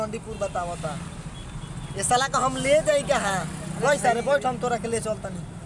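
People's voices calling and shouting, with a steady low hum underneath.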